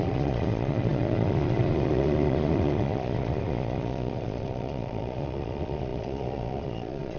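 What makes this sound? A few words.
bus engine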